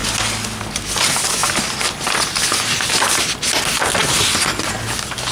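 Paper rustling and crinkling as the cardstock pages and paper pockets of a handmade journal are handled and turned, in a run of short, irregular rustles.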